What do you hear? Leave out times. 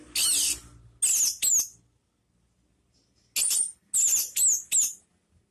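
Orange-headed thrush singing.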